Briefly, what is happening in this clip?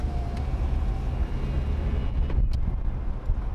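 Engine and road rumble heard inside a vehicle's cabin while it drives slowly, with a few sharp clicks or rattles.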